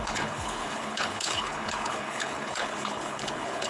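Irregular sharp clicks and taps, about a dozen, of a hand tool and plastic parts being worked on an ATV's body.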